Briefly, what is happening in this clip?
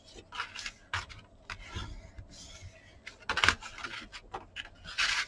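Pieces of kraft cardstock being handled, slid and rubbed across a cutting mat: dry rustling and scraping in short strokes.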